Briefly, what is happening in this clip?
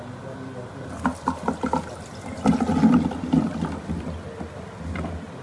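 Diced raw potatoes and water tipped from a bowl into a plastic colander.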